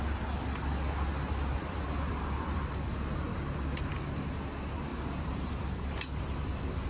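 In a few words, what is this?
traffic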